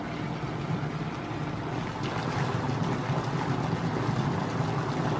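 Otowa waterfall's thin streams of water falling and splashing into the stone pool below: a steady rushing splash that grows louder about two seconds in, then cuts off abruptly near the end.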